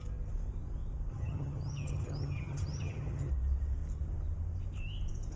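Small birds chirping, short sliding notes that come in a cluster about two to three seconds in and again near the end, with a quick run of high notes at the very end. Under them runs a steady low background rumble, with a few faint sharp clicks.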